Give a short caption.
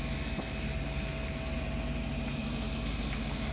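Car ferry's engines running under way with a steady low drone and a steady hum over it.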